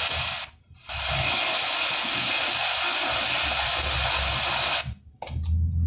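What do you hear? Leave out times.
Car stereo's FM radio hissing with static between stations while it is tuned and switched between presets, cutting out abruptly several times as it mutes on each change.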